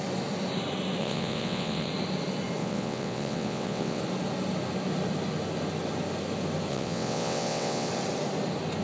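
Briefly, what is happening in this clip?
Steady drone of a propeller aircraft's engines and propellers, heard from inside the cabin: a constant low hum with a thin high whine over it, unchanging throughout.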